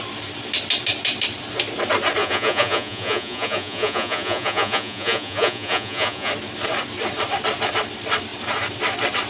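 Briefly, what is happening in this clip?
A metal spoon and fingers scraping flour through a wire-mesh sieve: a steady fine rasping.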